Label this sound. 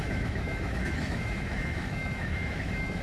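freight train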